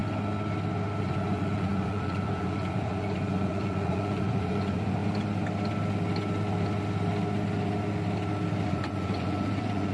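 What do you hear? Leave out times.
A tractor's diesel engine running steadily as it tows a mobile mud-brick making machine.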